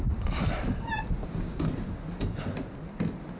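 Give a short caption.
Caravan window catches clicking and a window being pushed open on its stay: a series of clicks and knocks.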